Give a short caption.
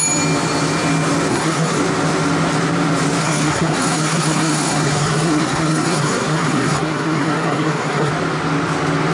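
Steady machine hum of a restaurant kitchen, with stretches of sizzling and hissing from the hot dosa griddle as rava dosa cooks.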